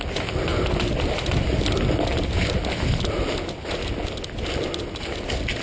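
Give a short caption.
Mountain bikes riding a rough dirt trail, heard through a camera riding along on one of them: tyres on dirt with a steady clatter of small rattles and knocks, over a low rumble of wind on the microphone.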